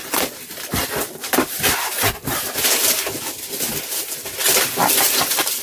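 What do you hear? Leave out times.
Cardboard box and bubble-wrap packaging being handled and unwrapped: an irregular run of rustling, crinkling and scraping.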